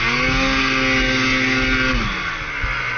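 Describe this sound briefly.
Snowmobile engine revving.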